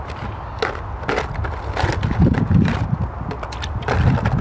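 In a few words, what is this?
ice cubes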